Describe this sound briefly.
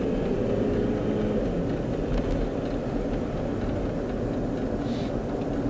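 Steady road and engine noise heard from inside a car's cabin while driving: a low, even drone of engine and tyres on the road.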